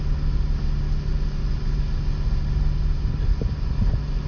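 Engine of an outrigger bangka boat running steadily, a low even hum with the rush of wind and water over it.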